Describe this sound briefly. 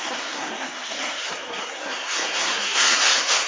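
Ratnachal Express passenger train running fast over a steel truss rail bridge, heard from its open doorway: a steady rush of wheel, rail and wind noise that grows louder.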